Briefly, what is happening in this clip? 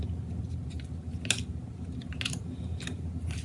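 Tarot cards being handled and laid down one at a time: faint, scattered soft taps and card slaps, about nine in all, over a low steady room hum.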